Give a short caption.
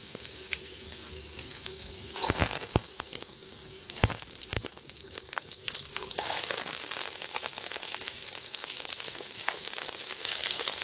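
Crab pieces and julienned ginger frying in hot oil in a stainless steel wok: a steady sizzle that grows louder as more crab goes in.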